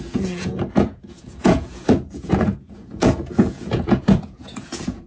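Irregular knocks and thumps from a small garbage can being unpacked and handled, the loudest nearly one and a half seconds in.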